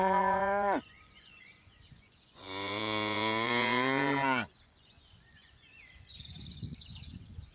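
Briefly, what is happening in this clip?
Water buffalo mooing.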